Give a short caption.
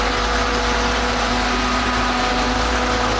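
Self-propelled forage harvester chopping maize and blowing it into a trailer, with a tractor's engine running alongside. It makes a steady machine drone with a high, steady whine, and a deeper engine rumble swells and fades a few times.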